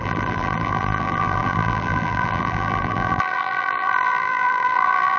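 Tram wheels squealing on curved track: a loud, steady, high-pitched squeal of several tones that waver slightly. Under it a low rumble drops away about three and a half seconds in.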